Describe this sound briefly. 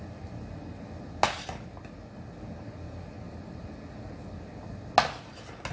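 A serving spoon clinking against the cookware while mashed potatoes are scooped from a saucepan and dropped into a cast-iron skillet.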